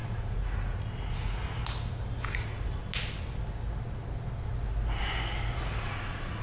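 Screw cap of a 50 ml miniature whisky bottle being twisted open, with a few sharp clicks between one and three seconds in. Then a sniff at the open bottle's neck about five seconds in.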